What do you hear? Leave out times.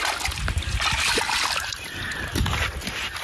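Hands and feet working through thick mud and shallow water: irregular small splashes, sloshes and trickles of water.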